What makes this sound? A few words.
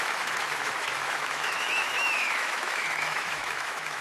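audience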